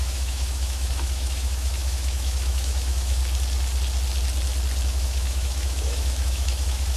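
Heavy rain falling steadily, pattering on the platform roof and tracks, with a steady low rumble underneath.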